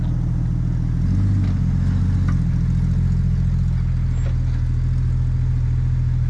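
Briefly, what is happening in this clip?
Jeep engine running at low revs as it crawls over rock.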